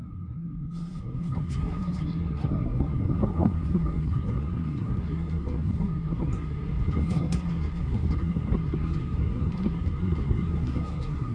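Aerial cable car cabin running along its cables: a steady mechanical hum with a low tone and a fainter high whine, with frequent light clicks and rattles. A hiss of wind comes in about half a second in.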